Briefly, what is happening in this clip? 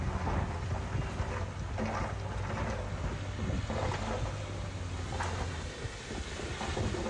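Heavy diesel earthmoving machinery running steadily under load.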